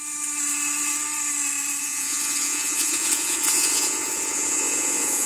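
Radio-controlled scale truck's small electric motor and gears whining at a steady, unchanging pitch, starting abruptly, as the truck works against a steep pine-needle slope and makes little headway.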